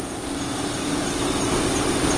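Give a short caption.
Steady low rumble of distant city traffic, with insects singing over it.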